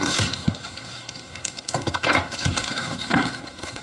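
A cardboard trading-card box being torn and pried open by hand: scattered rustling, tearing and clicks, with one sharp snap about three seconds in.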